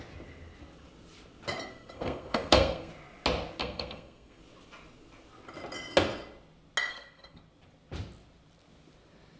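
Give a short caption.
Irregular knocks and clatters of someone rummaging through kitchen cupboards, drawers and a fridge.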